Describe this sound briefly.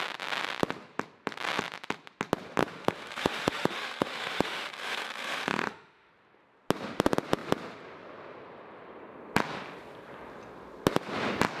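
Copenhagen Silver consumer fireworks battery firing: a rapid, dense run of sharp bangs and crackle over a steady hiss of launches.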